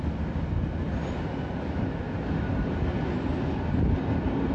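Freight train's covered hopper cars rolling away on the rails: a steady rumble of steel wheels on track, with one louder thump about four seconds in.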